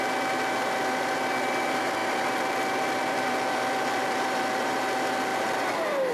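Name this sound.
electric motor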